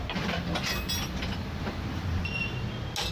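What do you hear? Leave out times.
Small metal parts and tools of a diesel fuel injection pump clinking and clicking as they are handled, a dozen or so sharp clicks.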